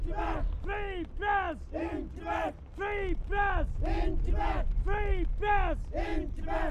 Leh - Ladak - Inde
Dans l'une des rues principales du centre ville, je croise une manifestation revendiquant le Tibet Libre !" (Free Tibet !)
Fostex FR2 + AudioTechnica AT825
Leh District, Ladakh, India, 10 May 2008, ~12:00